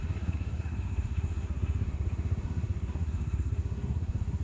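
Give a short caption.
Motorbike engine idling with a steady, even putter.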